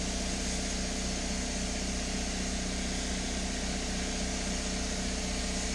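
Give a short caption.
Air spray gun hissing steadily as paint is sprayed.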